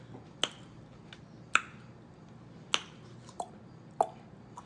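Lip smacking while eating: five sharp, wet mouth clicks spaced about a second apart, with a few fainter ones between.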